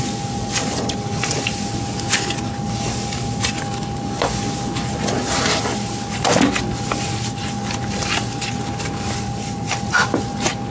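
Thick brown slime being stretched, folded and squeezed by hand, with scattered sticky clicks and pops. The loudest pop comes a little past the middle, and another pair comes about nine and a half seconds in.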